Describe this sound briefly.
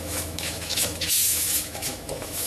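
Paper and plastic rustling and crinkling as a sticker sheet and a planner's cover are handled and the sheet is slid into a front-cover pocket, in short bursts.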